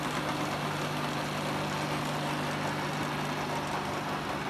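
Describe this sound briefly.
Horizontal boring machine running, a steady machine hum with several fixed tones.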